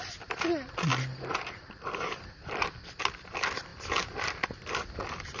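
Quad roller skate wheels rolling and scuffing on asphalt as she shuffles forward in short pushes. About a second in, a brief falling vocal sound runs into a low hum.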